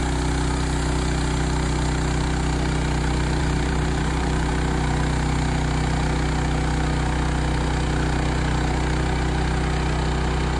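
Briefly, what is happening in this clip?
Portable band sawmill's gas engine running steadily while the band blade saws through a log.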